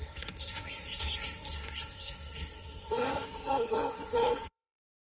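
Birds chirping over the low rumble of a passenger train rolling away. About three seconds in, a horn sounds in several short blasts, the last the loudest, and then the sound cuts off abruptly.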